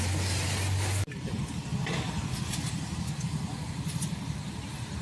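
Steady low engine rumble with a hiss above it that cuts off abruptly about a second in, leaving a quieter low rumble and one sharp click.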